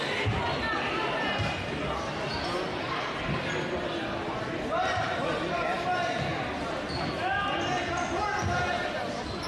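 A basketball bouncing on a hardwood gym floor during play, a handful of separate bounces spaced irregularly, with players' and spectators' voices in a large gym.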